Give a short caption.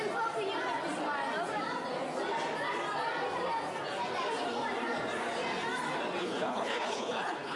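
Indistinct chatter of many people talking at once in a large hall, steady throughout.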